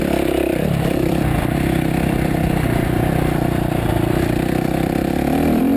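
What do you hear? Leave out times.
Dirt bike engine ridden hard around a motocross track, its pitch rising and falling again and again as the throttle is opened and shut through corners and straights.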